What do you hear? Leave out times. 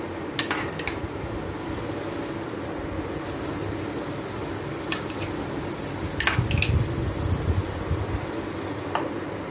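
A steel spoon clicking a few times against a plate and fruit as banana slices are dropped onto a cream-topped cake, over a steady mechanical hum.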